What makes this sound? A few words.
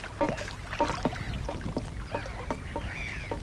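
footsteps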